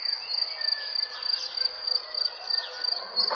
Relaxing-garden-sounds
relaxed, relax, garden